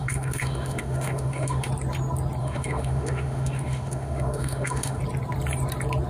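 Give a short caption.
Feral tabby cat chewing canned wet food from a plate: faint, irregular small clicks.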